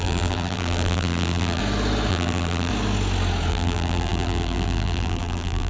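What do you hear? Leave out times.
New Holland 3630 Special Edition tractor's three-cylinder diesel engine revving up as it pulls off with a tine cultivator.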